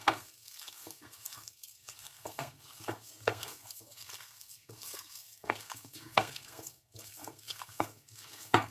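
Hands kneading a wet paste of ground beef, chorizo, egg and milk-soaked bread in a glass bowl: irregular soft squelches and slaps, a few of them louder.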